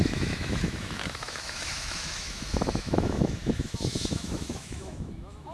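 Wind rushing over the microphone of a camera skiing down a piste, with the hiss of skis on packed snow. The rushing is loudest in gusts about two and a half seconds in and drops away about four and a half seconds in.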